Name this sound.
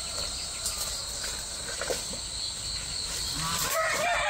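rooster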